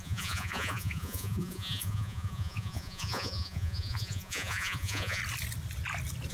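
Shallow muddy water sloshing and splashing in irregular strokes as a hand works in it and feet step through the wet mud.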